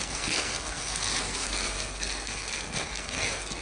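Clear plastic garment packaging crinkling and crackling while a folded suit is pulled out of it and handled, with a couple of sharper crackles, one about half a second in and one near the end.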